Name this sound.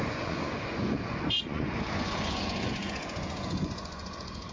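train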